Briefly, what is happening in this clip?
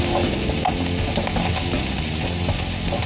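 Diced zucchini, onion and capsicum frying in a pan with a steady light sizzle while being stirred with a spoon; a few sharp clicks.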